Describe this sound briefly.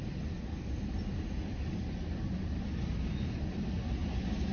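Freight cars of a mixed manifest train, tank cars and covered hoppers, rolling past close by: a steady, loud rumble of steel wheels on the rails that holds without a break.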